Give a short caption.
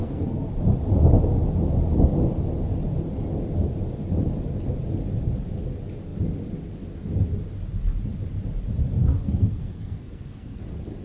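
A long peal of rolling thunder.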